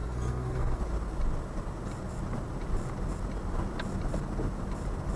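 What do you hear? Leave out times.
Inside a car's cabin: the car idles at a standstill with the turn indicator ticking steadily.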